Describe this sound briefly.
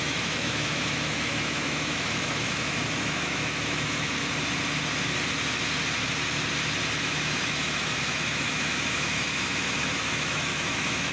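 Borewell drilling rig running steadily: a loud, constant engine drone with a hiss over it.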